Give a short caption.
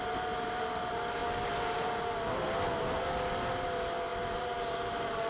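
Hexacopter's six electric motors and propellers whining steadily in flight, heard from on board, with wind noise underneath.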